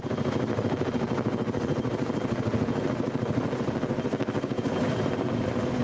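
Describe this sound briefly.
Tandem-rotor heavy-lift helicopter hovering low overhead: a steady, rapid rotor chop with a thin high turbine whine above it.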